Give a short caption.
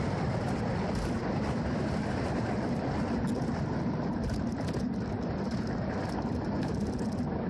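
Heavy wind rushing over the microphone of a camera on a 1968 Schwinn Stingray ridden fast.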